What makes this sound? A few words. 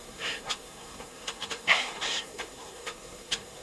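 breathing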